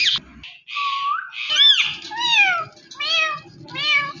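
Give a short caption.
Indian ringneck parrot mimicking a cat: a few short rising whistles and chattering calls.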